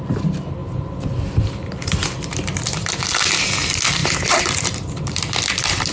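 Foil wrapper of an Upper Deck hockey card pack crinkling as it is handled and torn open, the crackling starting about one and a half seconds in.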